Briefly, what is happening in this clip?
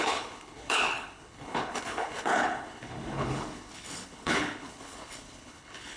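Hard plastic clunks and clicks as a Hitachi shop vacuum's head is set back on its tank and its corrugated hose is handled.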